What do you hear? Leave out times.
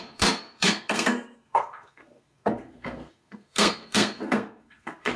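Hammer striking the steel head of a nail-pulling pliers to drive its jaws under old nails in a weathered board: quick runs of sharp metal-on-metal strikes, some with a short ring, separated by pauses.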